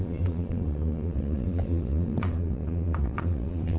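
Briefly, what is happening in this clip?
Small plastic toy key clicking and tapping against a metal door lock as it is poked and jiggled in the keyhole: scattered irregular clicks.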